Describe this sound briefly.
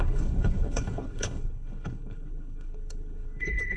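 Cabin noise of a 2013 Suzuki Jimny SZ4 with its 1.3-litre inline-four, driven slowly over a rough, rutted track: low engine hum with frequent knocks and rattles from the body and interior.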